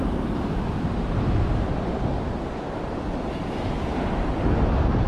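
Surf breaking on a sandy beach, a steady rush of waves with wind buffeting the microphone, swelling slightly near the end.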